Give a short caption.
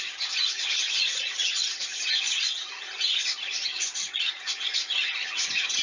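Aviary birds chattering and squawking without pause, over the steady splash of a small bird fountain's pump-driven jet, in which a canary is bathing.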